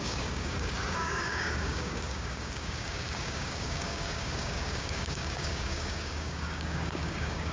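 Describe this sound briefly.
Lakeside outdoor ambience.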